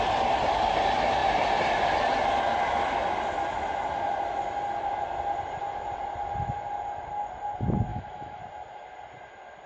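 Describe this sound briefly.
Locomotive-hauled passenger train, led by a VR Sr2 electric locomotive, passing at speed.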